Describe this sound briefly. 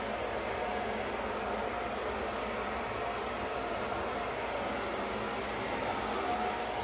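Handheld hair dryer blowing steadily, its airflow rushing with a faint motor whine that comes and goes, used on hair being brushed dry.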